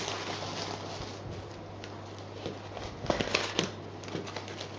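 Cardboard box being opened by hand: flaps scraping and rustling, with a cluster of sharper crackles and knocks from the packing a little over three seconds in, over a steady low hum.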